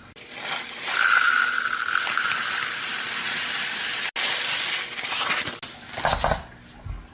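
Expanded clay pebbles poured from a plastic bag into a plastic grow basket: a continuous rattling patter for about five seconds, then a couple of sharp knocks near the end as the filled pot is handled.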